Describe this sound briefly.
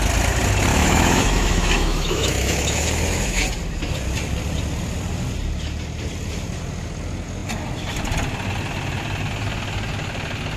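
Diesel engines of Mahindra and John Deere tractors running as they drive slowly past, one after another.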